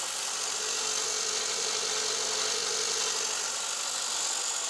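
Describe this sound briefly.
Homemade cut-off machine (speed cutter), an electric motor belt-driving an abrasive cut-off disc, running and grinding through a metal rod with a loud, steady, hissing grind.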